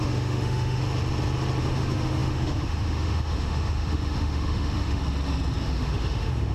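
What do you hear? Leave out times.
Aprilia Tuono V4 1100 RR's V4 engine running at low revs in town, its note stepping up and down with throttle and gear changes.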